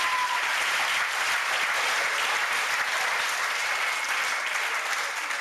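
Audience applauding, steady and loud, dying down near the end.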